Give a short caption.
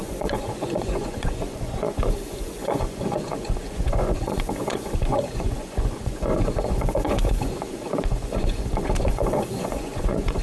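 Kayak being paddled hard: the paddle blades catch and splash into the water in a steady rhythm, alternating sides, over the rush of water along the hull.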